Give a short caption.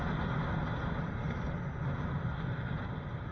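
Yamaha R3's parallel-twin engine running as the motorcycle is ridden.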